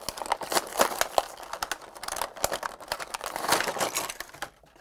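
Clear plastic blister packaging crinkling and crackling as it is pried and torn away from its card backing. A dense run of sharp crackles and clicks stops a little before the end.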